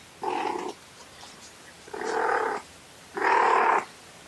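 Adult cat purring close up in three separate bursts of about half a second each, a second and a half or so apart, the last the loudest.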